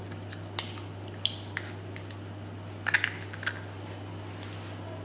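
Kitchen knife prising apart baked chocolate-almond biscuits on a parchment-lined baking tray: a few scattered sharp clicks and snaps, with a quick cluster of them about three seconds in, over a steady low hum.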